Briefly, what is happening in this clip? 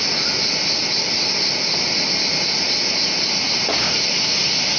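A steady hum made of a stack of even tones.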